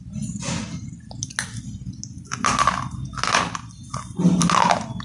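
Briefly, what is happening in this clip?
Wet slate pencils being bitten and chewed.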